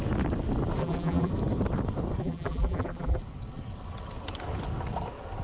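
Wind buffeting the camera's microphone and tyres rumbling on a dirt track from a gravel bike ridden at speed. It drops sharply about three and a half seconds in as the bike slows, leaving a quieter rolling sound with a few sharp clicks.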